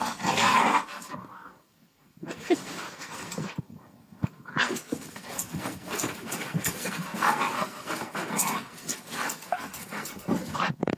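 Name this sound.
dog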